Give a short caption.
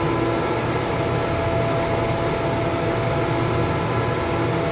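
Loud, steady industrial machinery drone with several steady hum tones, heard inside a steel ship hull compartment.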